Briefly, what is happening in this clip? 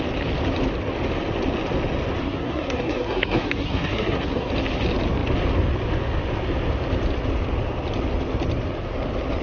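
Cronus Holts 610 mountain bike riding over rough ground, heard through a chest-mounted GoPro: steady wind rumble on the microphone mixed with tyre and frame rattle, and a few sharp clicks.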